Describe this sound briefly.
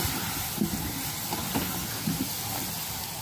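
Vegetables sizzling in a wok while a wooden spatula stirs them.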